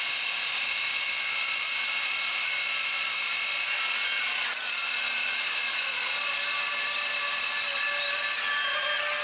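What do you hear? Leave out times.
Locomotive shop noise played back sped up: a steady high-pitched whine and hiss with several held tones, and squeaky, warbling chatter over it.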